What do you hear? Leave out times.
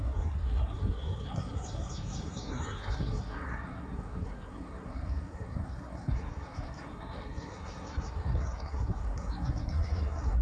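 Harsh calls of large birds, repeated in short runs of several notes, several times over. Higher chirping of small birds and a low rumble run underneath.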